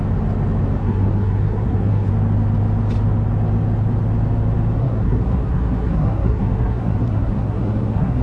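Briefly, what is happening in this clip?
Scania 144's V8 diesel engine running under load, heard from inside the truck cab.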